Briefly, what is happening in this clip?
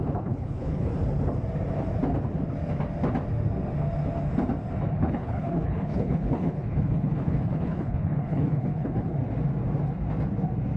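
Running sound of a Kintetsu 5200 series electric train heard aboard motor car Mo 5257 at speed: a steady rumble with wheels clattering over rail joints.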